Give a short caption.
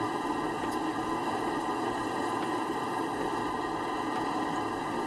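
Scratch-built live-steam model walking beam marine engine running under steam and turning the paddle wheels directly, a steady mechanical running noise with a hiss and a few faint clicks.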